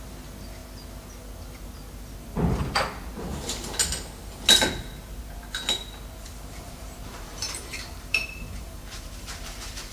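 Paintbrush handles rattling and clinking against a glazed ceramic brush pot as a brush is picked out: a scatter of light clinks starting about two and a half seconds in, a few of them briefly ringing.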